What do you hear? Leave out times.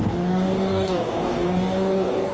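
Vacuum cleaner with a powered carpet head running steadily as it is pushed back and forth over carpet, its hum wavering slightly and regularly in pitch.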